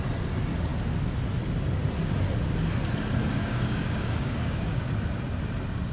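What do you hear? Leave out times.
Steady traffic noise at a railway level crossing: a crowd of motorcycle engines idling while a lit commuter train runs past.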